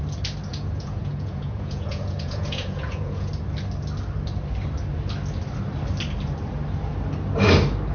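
Water dripping in scattered light drops over a steady low hum, with two short, louder noises near the end.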